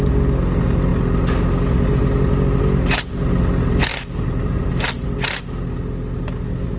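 2021 Ski-Doo 850 Turbo's two-stroke twin-cylinder engine running steadily at idle, with four sharp clicks a little after halfway.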